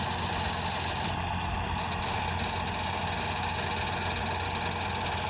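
Massey Ferguson 240 tractor's three-cylinder diesel engine running steadily while it powers the hydraulic tipping of a loaded soil trailer.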